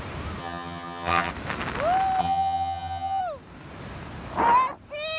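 Wind rushing over the microphone of a tandem paraglider in a fast descent, with a sharp gust about a second in. A long steady high note sounds from about two to three seconds in, and a short rising note comes near the end.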